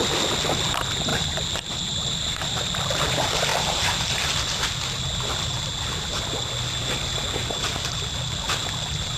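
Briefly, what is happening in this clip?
Muddy creek water flowing and splashing as a dog swims through it.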